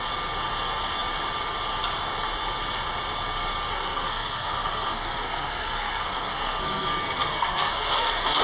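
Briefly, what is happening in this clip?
A voice-recorder recording played back through the recorder's small speaker: a steady hiss with no voice heard in it, during a ghost-hunting EVP session.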